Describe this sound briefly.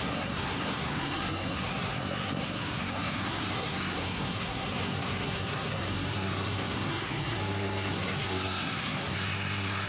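Diesel engine of a New Holland Ghazi 65 hp tractor running steadily while belted to a wheat thresher.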